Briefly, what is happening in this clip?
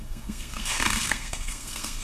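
Paper page of a small hardcover book being turned by hand.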